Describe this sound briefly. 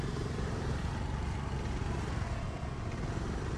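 Motorcycle and scooter engines and passing road traffic close by, a steady low rumble, with people's voices talking now and then.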